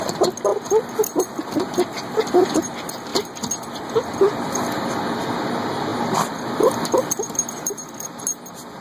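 A dog rooting in the dirt with its nose down a hole it is digging, making quick short sniffs and scrabbling noises in two runs: one through the first three seconds, another about six to eight and a half seconds in.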